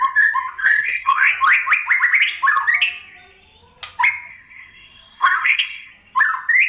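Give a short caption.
White-rumped shama (murai batu) singing in loud bursts of rapid, repeated whistled notes and trills.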